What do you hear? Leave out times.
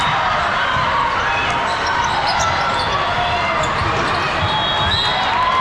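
Crowded volleyball hall: a steady din of many voices and player calls, with sharp smacks of volleyballs being hit and bounced on the courts, the loudest a few times through.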